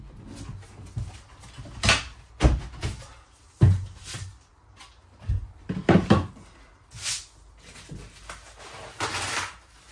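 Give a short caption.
Pieces of wooden floorboard knocking and clattering as they are prised up and handled.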